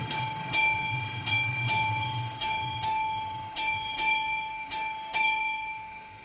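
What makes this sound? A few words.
crossing bell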